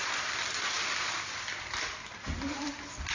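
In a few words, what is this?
paper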